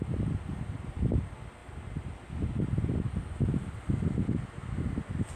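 Irregular low rumbling and bumping from a handheld camera being moved and handled.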